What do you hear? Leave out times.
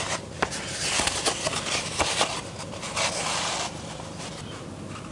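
Sheets of stiff, rough handmade egg-carton paper handled in the hands, rustling and scraping against each other and the fingers in short scratchy strokes with small taps.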